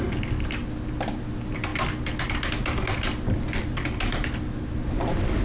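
Typing on a computer keyboard: a run of quick, irregular key clicks that stops about four and a half seconds in.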